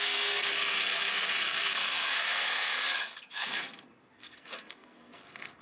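Power cutting tool slicing through a steel C-channel bumper support, running steadily and stopping abruptly about three seconds in, followed by a few short bursts.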